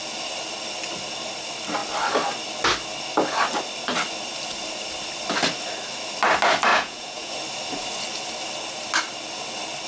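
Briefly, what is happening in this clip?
Cooking-prep knocks and clatters of a knife on a wooden counter and a cast-iron Dutch oven as cut chicken goes into the pot.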